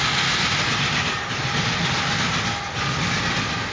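CSX intermodal freight train rolling past: a loud, steady rumble and rush of wheels on rail that holds evenly throughout.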